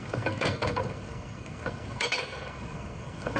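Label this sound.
discharge flap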